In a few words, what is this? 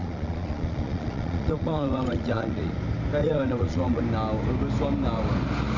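vehicle engine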